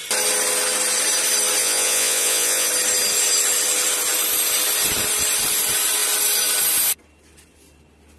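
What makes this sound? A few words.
power tool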